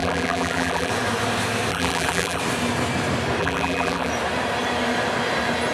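Loaded covered hopper grain cars of a freight train rolling past at speed: a steady, loud noise of steel wheels on rail, with a faint low hum that comes and goes.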